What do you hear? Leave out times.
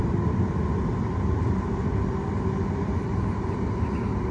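Steady engine and cabin noise inside a Boeing 737 MAX on the ground, its CFM LEAP-1B engines running with a hum and a faint whine, the plane taxiing.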